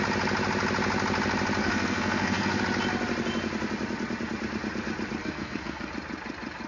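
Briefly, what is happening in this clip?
Freshly started water-cooled diesel engine of a 20 kVA generator set running.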